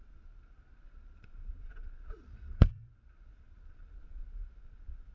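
Rustling and rumbling from a climber moving on the wall, heard through a body-worn action camera, with one sharp knock about three seconds in.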